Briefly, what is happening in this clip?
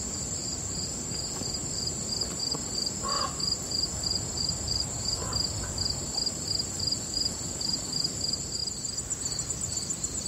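Insect chorus, such as crickets and katydids.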